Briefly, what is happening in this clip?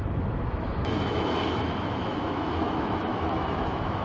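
Boeing 747 freighters' jet engines on final approach and landing, with a deep gusty rumble of wind on the microphone.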